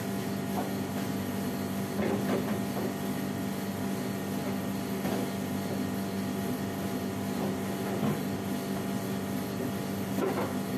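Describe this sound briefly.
Dishes and pots clinking and knocking now and then as they are washed by hand at a kitchen sink, over a steady background hum.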